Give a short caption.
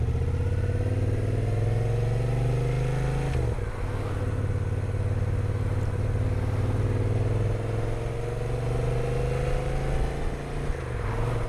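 Moto Guzzi V7's air-cooled V-twin engine running steadily at low revs.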